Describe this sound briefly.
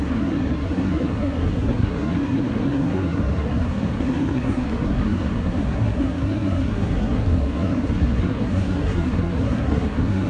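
Steady rumble of an R160 subway car in motion, heard from inside the car.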